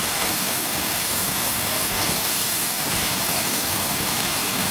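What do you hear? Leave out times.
Road-marking equipment running steadily: an engine drone with a continuous hiss from a gas-fired heat lance burning against the road surface.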